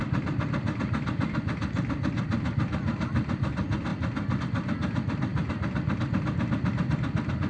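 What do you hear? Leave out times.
Miniature reproduction Case steam engine working hard, its exhaust chuffing in a fast, steady stream that drafts the fire and throws a fountain of sparks from the stack.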